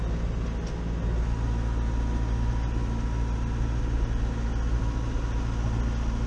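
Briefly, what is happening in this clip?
Massey Ferguson 5440 tractor's four-cylinder diesel engine running steadily, heard from inside the closed cab.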